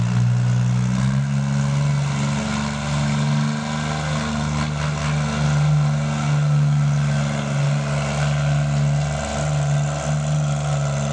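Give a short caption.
Sonalika DI 22 compact tractor's diesel engine running steadily while pulling a 7×7 disc harrow through the soil.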